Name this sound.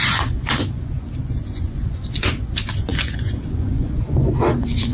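plastic packet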